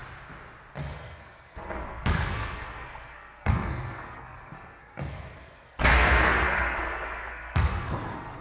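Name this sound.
basketball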